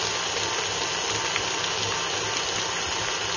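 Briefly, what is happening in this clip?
KitchenAid Artisan stand mixer running steadily, its beater churning buttercream in the steel bowl.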